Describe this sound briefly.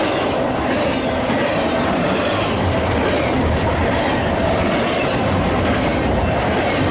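Double-stack container well cars of an intermodal freight train rolling past close by. They make a steady loud rolling noise, with wheels clicking over the rail joints again and again.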